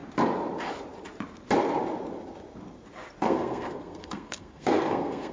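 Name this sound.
tennis racket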